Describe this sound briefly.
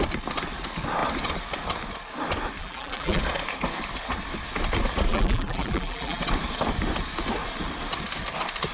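Mountain bike ridden down a steep, rocky dirt trail: tyres rolling over dirt and rocks, with frequent knocks and rattles from the bike over the bumps. The noise is loud and continuous.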